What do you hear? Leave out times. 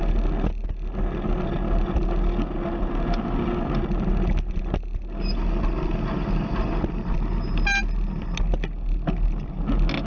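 Road traffic at a signalled intersection, with cars and trucks idling and passing, heard through a bicycle handlebar camera's microphone with a steady low rumble.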